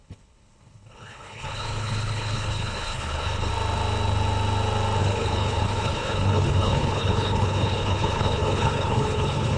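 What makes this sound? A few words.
power drill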